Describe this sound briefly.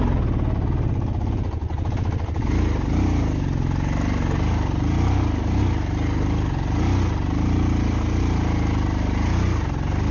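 A vehicle running on the road: steady engine and road noise.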